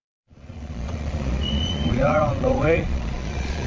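Steady low rumble of a moving car heard from inside the cabin, engine and road noise fading in about half a second in; a voice speaks briefly near the end.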